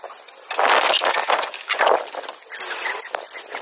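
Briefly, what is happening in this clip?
Irregular metallic clinks and rattles of steel scaffold tubes, fittings and tools being handled.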